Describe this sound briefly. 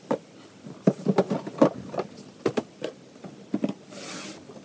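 Cardboard and small decorative boxes being handled and put away on a shelf: irregular taps, knocks and scuffs as boxes are picked up, slid and set down.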